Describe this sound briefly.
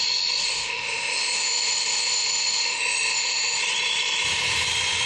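Small electric gear motors of a homemade model excavator whining steadily as it drives on its tracks.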